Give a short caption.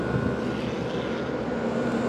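Electric hair clipper buzzing steadily as it cuts a man's hair, over a steady background rumble.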